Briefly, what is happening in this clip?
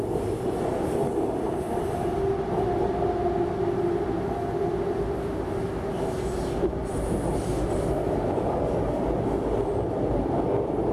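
Tren Urbano metro train running at speed between stations, heard from inside the passenger car: a steady rumble of wheels on rail with a constant whine.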